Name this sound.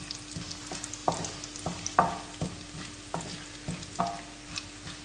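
frying pan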